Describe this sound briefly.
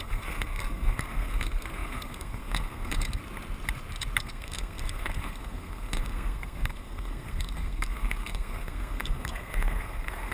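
Mountain bike rolling over a packed-dirt trail: tyre noise on the dirt with frequent small clicks and rattles from bumps, and wind rushing over the microphone.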